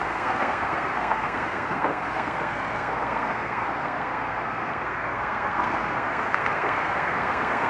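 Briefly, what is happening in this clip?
Steady traffic noise from cars crossing a bridge roadway: an even hiss of tyres and engines with no single vehicle standing out.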